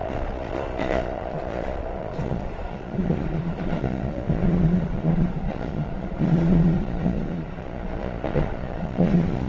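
Sanyo Electric Railway train running on the main line, heard from inside the carriage: a steady running noise with wheel clacks over rail joints. About two and a half seconds in, a low hum comes in and swells and fades.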